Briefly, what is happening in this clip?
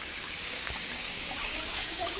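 Spring water dripping and trickling from a rock seep into a shallow pool and into cupped hands, a steady splashing hiss with a few sharp clicks.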